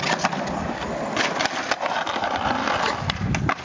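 Skateboard wheels rolling on concrete, with a series of sharp clacks and knocks from the board.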